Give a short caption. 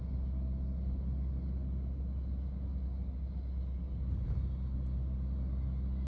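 Steady low rumble of a car's engine and tyres heard from inside the cabin while driving on a highway, the engine note shifting in steps a few times as speed changes.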